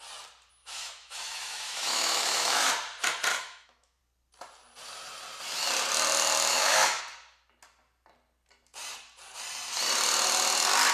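Cordless drill driving 4-inch GRK screws into cedar logs, three screws in turn: each begins with a few short trigger pulses, then a run of about two seconds that grows louder before it stops.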